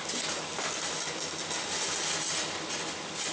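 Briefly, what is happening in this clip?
Small hard parts clicking and rattling as they are handled on a tabletop, with light rustling.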